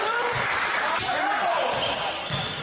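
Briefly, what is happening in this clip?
Live basketball play on a hardwood gym floor: sneakers squeaking in short sharp chirps, the ball bouncing, and players' and bench voices calling out, all echoing in the hall.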